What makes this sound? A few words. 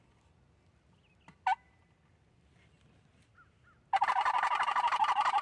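turkey call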